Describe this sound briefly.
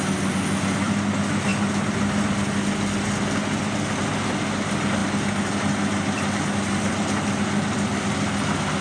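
World WD 102PRO rice combine harvester running steadily as it cuts through standing rice: a constant engine drone with a strong, steady low hum under the even noise of the working machine.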